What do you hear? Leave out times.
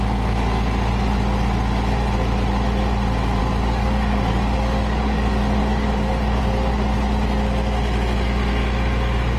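Diesel engine of a Kobelco crawler excavator running steadily while it digs and swings a bucket of soil, its note shifting slightly in pitch as the hydraulics take load.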